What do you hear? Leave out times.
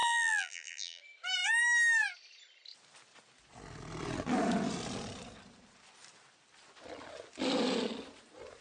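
Domestic white geese honking.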